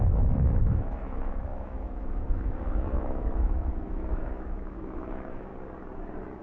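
Outdoor background rumble, with wind buffeting the microphone for about the first second and then settling into a steady low rumble.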